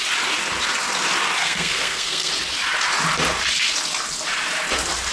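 Water spraying from a handheld shower head onto a dog's wet coat and the tiled floor, a steady hiss as the shampoo is rinsed out.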